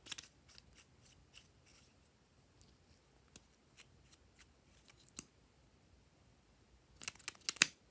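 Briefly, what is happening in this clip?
Glossy slime being worked by hand: scattered short, sticky clicks and crackly pops.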